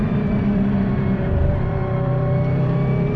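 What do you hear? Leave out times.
Apollo IE's naturally aspirated V12 heard from inside the cabin at speed, its pitch climbing through the gears and holding high.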